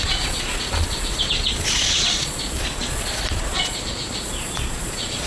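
Hand sewing: small scratchy rustles of cotton fabric being handled and stitched, with two short swishes of embroidery thread drawn through the fabric, about two seconds in and again at the end.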